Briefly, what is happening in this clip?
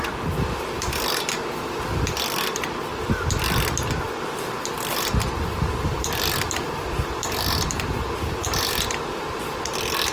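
Torque wrench ratcheting on the front hub axle nut of a 2006 Ford F-150, a string of irregular metallic clicks from the ratchet pawl.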